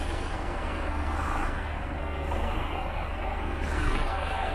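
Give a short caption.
Mercedes Actros 2545 truck's 450 bhp Euro 5 diesel engine idling steadily.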